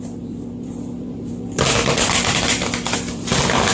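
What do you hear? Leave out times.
A deck of tarot cards being shuffled.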